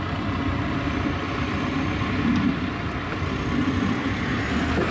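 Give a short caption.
Car running: a steady low engine and road hum, with a few faint knocks.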